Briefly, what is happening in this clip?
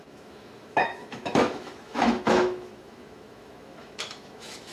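Cookware and utensils clattering in a kitchen: bursts of sharp knocks and clanks.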